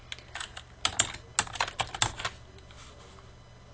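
Typing on a computer keyboard: a quick run of keystrokes for the first two and a half seconds, then it stops.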